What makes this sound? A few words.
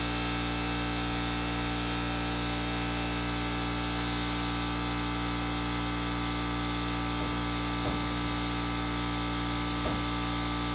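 air compressor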